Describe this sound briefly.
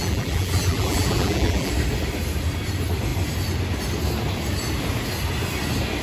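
Florida East Coast Railway freight train's hopper cars and box cars rolling past close by: a steady low rumble of steel wheels on rail, with a regular run of clicks as the wheels cross the rail joints.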